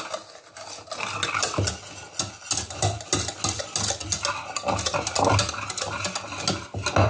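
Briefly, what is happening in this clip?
Wire whisk beating eggs and sugar in a stainless steel pot.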